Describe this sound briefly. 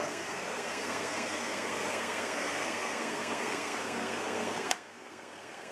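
Lux Intelligence canister vacuum cleaner running steadily at high power with a loud, even rush of air.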